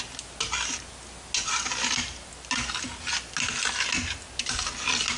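Metal spoon stirring thick gravy in a stainless steel pressure-cooker inner pot: irregular clinks and scrapes of the spoon against the pot, several a second.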